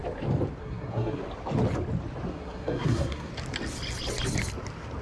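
Wind buffeting the microphone on a small drifting fishing boat, with water lapping at the hull. A scatter of light clicks and taps comes in about three seconds in.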